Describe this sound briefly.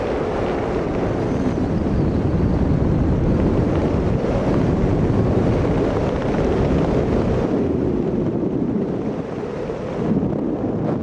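Wind rushing over the microphone during a tandem skydive descent.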